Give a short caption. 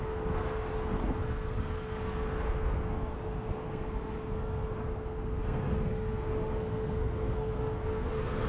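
Car running and rolling slowly, a steady rumble of engine and tyre noise with an unchanging hum over it and a few light knocks.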